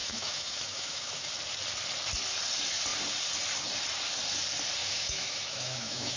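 Cut vegetables (potato, green banana, eggplant, pointed gourd) sizzling in hot oil in a metal wok while a steel spatula stirs them. The spatula knocks sharply against the pan three times.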